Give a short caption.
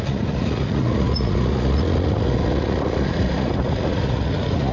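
Yamaha Sniper 155 motorcycle's single-cylinder four-stroke engine running on the move. It swells and rises in pitch as the bike accelerates several times.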